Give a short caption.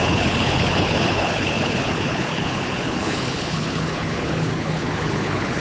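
Road traffic at a city intersection: cars and a bus passing, their engine and tyre noise swelling and fading several times.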